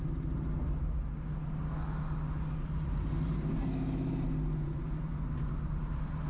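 Car engine and exhaust running steadily with a pulsing rumble, swelling a little around the middle.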